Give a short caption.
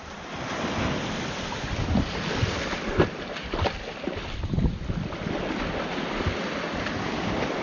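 Small waves breaking and washing up the sand at the shoreline, with wind gusting on the microphone.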